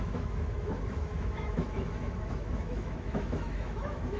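Nagasaki Electric Tramway streetcar running along its track: a steady low rumble of wheels on the rails, with scattered clicks and knocks.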